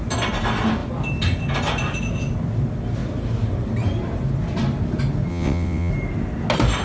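Bakery work noise: a steady low hum with scattered knocks, clatter and brief squeaks, and a sharp knock about six and a half seconds in.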